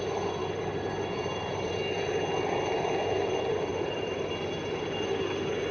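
Aérospatiale Alouette III helicopter flying low and slow nearby. Its turbine gives a steady high whine over the rush of the rotor, growing slightly louder.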